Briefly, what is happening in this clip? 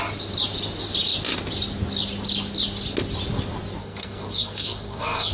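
Rag being rubbed and wiped over the steel mould cells and cores of a cinder-block machine, greasing them with diesel fuel before moulding. The swishing comes in strokes, with a few sharp clinks against the metal, over a constant high chirping and a steady low hum.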